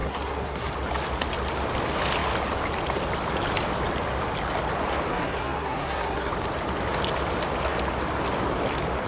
西子灣, Gushan District, Kaohsiung - waves
Sound of the waves, Beach
Zoom H2n MS+XY